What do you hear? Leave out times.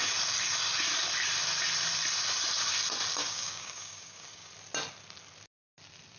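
Onion and spice masala sizzling in oil in a non-stick kadai as it is fried down, with a spatula stirring and scraping it across the pan.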